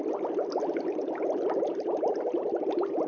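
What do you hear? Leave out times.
Water bubbling steadily, a dense fine crackle with no break or change.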